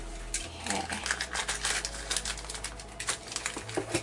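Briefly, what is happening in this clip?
Hands opening a plastic toy blind-box carrier and handling the crinkly foil blind bag from inside it.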